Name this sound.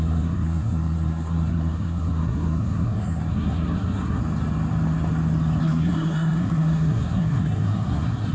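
tractor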